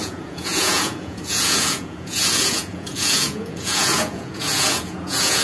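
Brush scrubbing back and forth across the fins of a window AC's condenser coil, about eight hissing strokes at a little over one a second. The coil is choked with dust and is being cleaned out.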